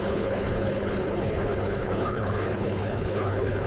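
Steady low hum of building machinery, holding a constant drone with a faint hiss under it.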